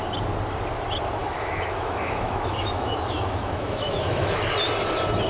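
Steady low rumble of urban background noise with a few faint chirps. About four seconds in, the high whine and rush of an approaching Bombardier Global 7500 business jet's turbofans begins to build and grow louder.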